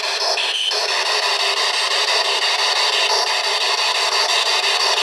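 Steady radio static hiss from a handheld spirit box sweeping through radio stations, with a short faint tone about a second in.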